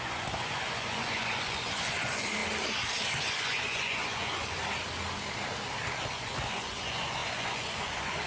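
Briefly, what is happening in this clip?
N-gauge model train running on garden track, heard from a camera riding on it: a loud, steady rattling hiss of wheels on rail and motor, with a faint hum.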